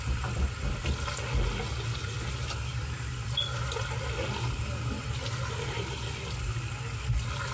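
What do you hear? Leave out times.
Bathroom sink tap running steadily into the basin while water is splashed onto the face with the hands, with a few sharp clicks along the way.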